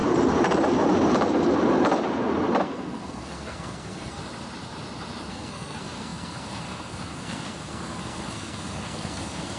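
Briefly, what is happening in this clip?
A 15-inch gauge steam train runs close past, its wheels clicking over the rail joints.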